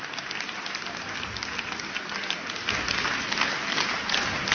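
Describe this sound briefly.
Concert audience applauding.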